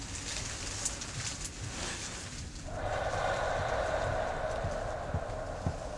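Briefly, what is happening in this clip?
Low, steady rumbling ambience with scattered rustles and clicks.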